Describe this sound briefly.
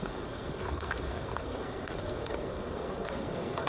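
Rosemary being broken up by hand over a cooking pot: a dozen or so small, irregular crisp snaps and crackles over a faint steady background hiss.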